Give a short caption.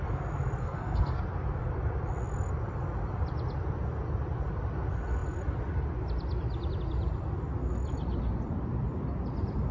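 Street traffic ambience with a steady low rumble.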